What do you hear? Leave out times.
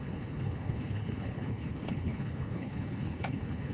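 Steady low rumble of a vehicle's engine and road noise heard from inside the cabin, with three faint clicks.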